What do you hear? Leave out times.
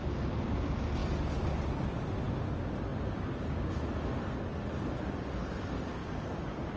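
Steady low rumble of vehicle noise, with no clear single event.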